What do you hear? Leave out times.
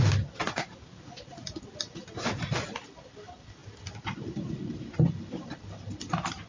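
Irregular clicks, knocks and rustling from hands handling a small amplifier box and loose speaker drivers on a table, and plugging speaker wires into the amplifier's terminals.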